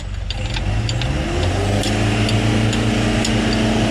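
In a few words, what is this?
diesel engine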